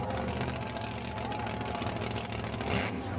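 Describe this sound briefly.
V8 burnout car held at high revs with its rear tyres spinning in a smoky burnout, the engine note wavering up and down as the throttle is worked.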